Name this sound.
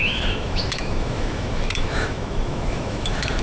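grass rustling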